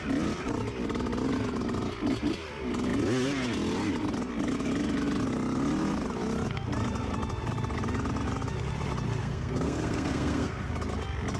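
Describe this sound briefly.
Two-stroke Kawasaki Ninja engine in a dirt-bike build, freshly rebuilt, being ridden with the pitch rising and falling as the throttle opens and closes.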